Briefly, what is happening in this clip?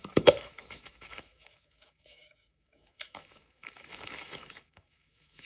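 Gift packaging being torn and crinkled by hand in irregular bursts.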